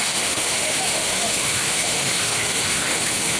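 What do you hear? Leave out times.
Koi pond water trickling and splashing steadily as the fish churn the surface.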